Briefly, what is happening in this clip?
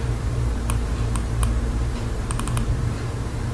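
Sharp clicks of a computer mouse and keyboard.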